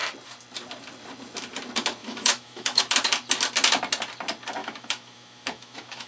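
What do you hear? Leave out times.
Screwdriver and small metal screws clicking and rattling against the metal case of a suitcase-style EPROM programmer as its four case screws are taken out.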